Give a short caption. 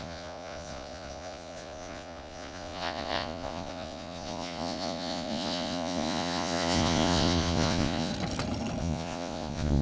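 Push car's small wheels rolling on asphalt as children push it at a run.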